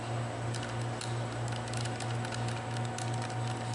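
Hand hex screwdriver snugging a screw down into the plastic housing of a cable tie tool: scattered small clicks and ticks of the driver tip and screw, over a steady low hum.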